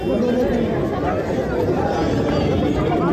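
Chatter of several people talking at once, fainter than a close voice, with no single speaker in front.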